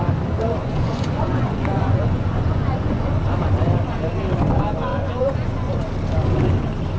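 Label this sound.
vehicle interior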